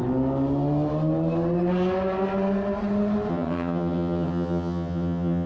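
A road vehicle's engine accelerating, its pitch rising steadily for about four seconds and then holding level, over steady street traffic noise.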